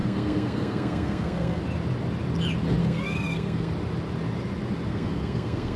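Steady low hum, and about two and a half seconds in one short high call that rises and falls, like an animal's cry.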